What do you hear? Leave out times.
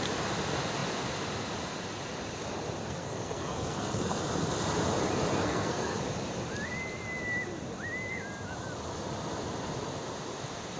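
Sea waves breaking on a pebble beach and washing up over the shingle.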